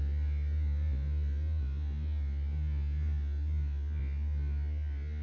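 A loud, steady low hum with a stack of buzzing overtones.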